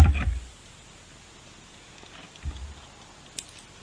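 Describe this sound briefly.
Wooden logs of a log firewall being lifted and set down, knocking against each other in a few separate dull thumps.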